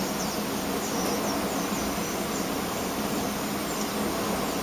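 Steady outdoor background hiss with several faint, short, high bird chirps scattered through it, each dropping quickly in pitch.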